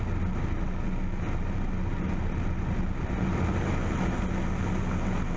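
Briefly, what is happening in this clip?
Light floatplane's propeller engine as it flies low past, with heavy wind buffeting on the microphone.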